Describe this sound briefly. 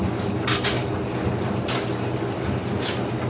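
Front-loading washing machine running its drum-cleaning cycle, the drum turning in reverse through soapy water: a steady motor hum with water sloshing and frequent irregular sharp clicks.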